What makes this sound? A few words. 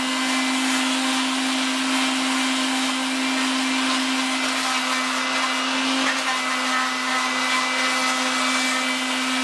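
grinder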